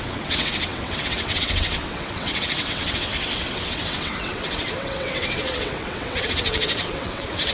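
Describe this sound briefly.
A great tit calling near its nest.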